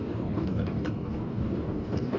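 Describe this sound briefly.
7½-inch gauge miniature train running on its track, with a steady rolling rumble and wheels clicking over the rail joints.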